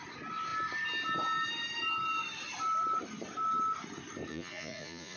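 Wheel loader's reversing alarm beeping about once every three-quarters of a second, the sign that the machine is in reverse, over its diesel engine running; the beeping stops about three and a half seconds in.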